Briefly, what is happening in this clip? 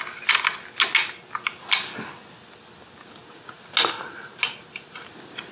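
Light, irregular metal clicks and taps from a socket wrench on a long extension snugging the oil pump's mounting bolts. The clicks come in short clusters.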